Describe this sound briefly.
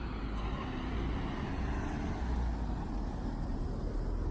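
Box delivery truck driving past close by on wet cobblestones.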